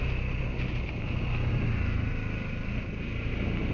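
BMW G 310 GS motorcycle's single-cylinder engine running steadily as the bike is ridden across dirt.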